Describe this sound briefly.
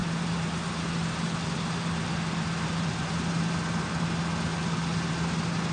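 Claas Lexion 8800 combine harvester running steadily while harvesting wheat: a constant engine and threshing drone with a steady hum.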